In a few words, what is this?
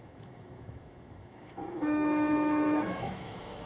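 train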